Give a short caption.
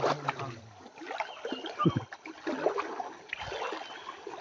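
River water splashing and trickling.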